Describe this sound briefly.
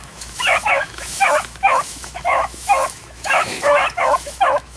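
Rabbit-hunting beagles baying.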